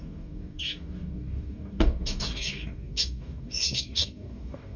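Several budgerigars chirping and chattering in short, sharp calls, some with quick falling whistles. A single sharp knock comes a little under two seconds in.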